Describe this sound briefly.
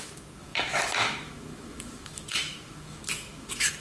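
A plastic tub of blue glitter slime being handled, with short clicks and sticky squishes as fingers press into the slime.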